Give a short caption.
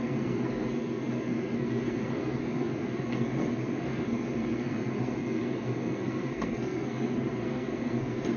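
Pot of lugaw (rice porridge) at a rolling boil on a gas stove.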